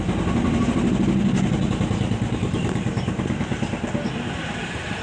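A motor vehicle's engine running with a rapid pulsing beat, growing louder about half a second in and then slowly fading.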